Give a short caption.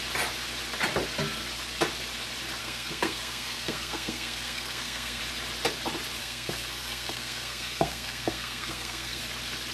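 Chicken leg quarters frying in hot oil to crisp the skin.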